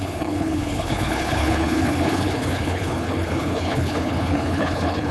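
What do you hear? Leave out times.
Komatsu D375A crawler bulldozer's big six-cylinder diesel engine running hard under load, with steel tracks clattering, as the blade pushes coal.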